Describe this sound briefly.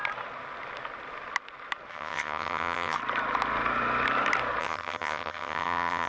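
An off-road vehicle's engine working hard, its note swelling and easing in several surges. Many sharp clicks and cracks run through it.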